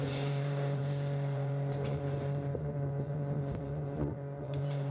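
Steady low mechanical hum with a few even overtones, with a couple of faint clicks.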